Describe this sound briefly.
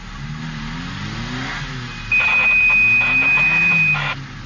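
Suzuki SJ/Samurai 4x4's engine revving up and dropping back several times, as on a slow off-road crawl.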